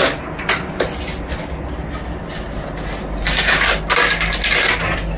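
Paper and plastic packaging rustling as it is handled, in short irregular scrapes, with a busier stretch of rustling in the second half.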